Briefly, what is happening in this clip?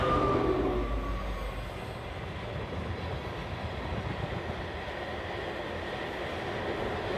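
A GE ES44AC diesel locomotive sounds its air horn in three blasts for the crossing.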